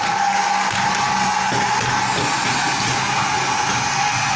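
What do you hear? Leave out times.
Small electric motor of a battery-powered toy train whirring steadily as the train runs along wooden track, with scattered clicks as the wheels cross the track joints.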